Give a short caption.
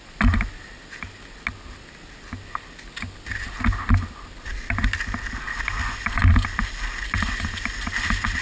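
Skis scraping and chattering over hard, tracked snow.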